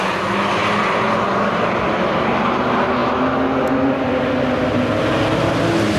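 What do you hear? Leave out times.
Sports cars driving past one after another at speed, engine notes rising and falling as they accelerate and change gear, one car fading out as the next comes in.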